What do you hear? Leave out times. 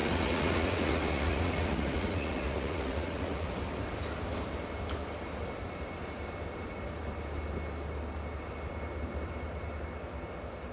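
MÁV M62 diesel locomotive's two-stroke V12 engine running under load as it pulls a freight train past.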